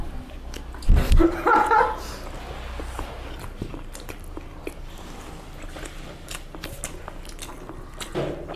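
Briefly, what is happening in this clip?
People eating steamed momo dumplings: close mouth sounds of biting and chewing, with many small wet clicks.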